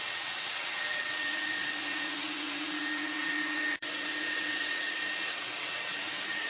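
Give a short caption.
Corded electric cold fogger spraying disinfectant mist: its blower motor runs steadily with a loud hiss.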